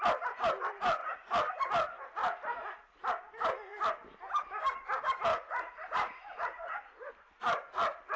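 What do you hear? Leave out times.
German shepherd puppies barking in rapid, high-pitched volleys while chasing and biting at a tug rag, with a few short lulls.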